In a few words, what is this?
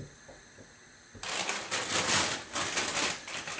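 frying oil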